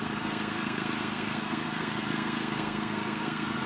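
Boat engine running steadily, an even hum that holds one pitch.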